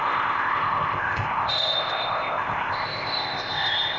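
Busy indoor volleyball-hall ambience: a steady din of crowd chatter, with scattered sharp thuds of volleyballs being hit and bounced on the surrounding courts. A thin high tone sounds briefly about two seconds in and again near the end.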